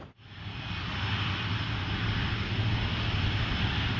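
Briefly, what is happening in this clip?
Rolls-Royce RB211 turbofans of a Boeing 747-400 running at close range.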